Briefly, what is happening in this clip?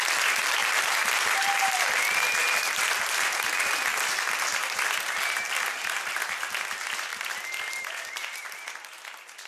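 Live audience applauding and cheering.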